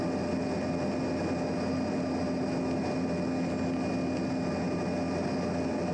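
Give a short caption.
Inside the cabin of a Bombardier CRJ-200 in flight, its rear-mounted GE CF34 turbofan engines drone steadily over airflow noise, with a constant whine.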